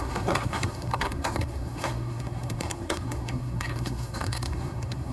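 Scattered plastic clicks and taps as a cowl-area cable cover in a car's engine bay is pressed and clipped back into place, about half a dozen sharp clicks with the clearest about two and a half seconds in. A steady low hum runs underneath.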